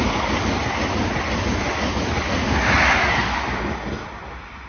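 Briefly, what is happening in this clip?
CrossCountry High Speed Train (Class 43 power cars with Mark 3 coaches) passing close at speed.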